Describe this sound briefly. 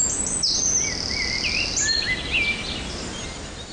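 Songbirds singing outdoors.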